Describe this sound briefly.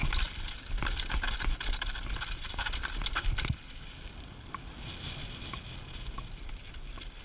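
Mountain bike clattering down a gravel trail: tyres crunching over stones, with chain and frame jangling and rattling, and a few sharp knocks from bumps.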